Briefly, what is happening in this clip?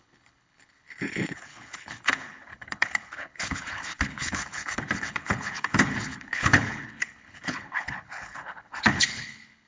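Unpacking noise from an edge bander and its packaging being handled.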